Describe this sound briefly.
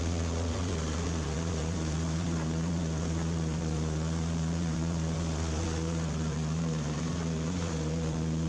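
Cessna 152's four-cylinder Lycoming O-235 engine and propeller running steadily in flight, heard inside the cabin as a constant low drone with a steady hiss.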